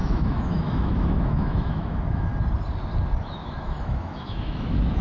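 Wind buffeting the microphone in an uneven low rumble, with a few faint bird chirps in the background.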